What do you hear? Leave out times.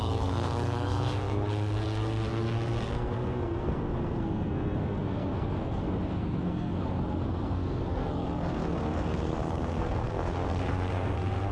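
Racing motorcycle engine at speed, heard close from an onboard camera. Its pitch climbs under acceleration and falls off through shifts and braking, again and again.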